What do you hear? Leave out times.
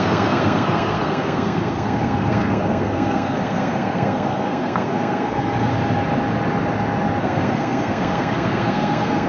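Jet engines of a Boeing C-32A (military Boeing 757-200) with Pratt & Whitney PW2040 turbofans, running as the aircraft lines up and rolls for takeoff.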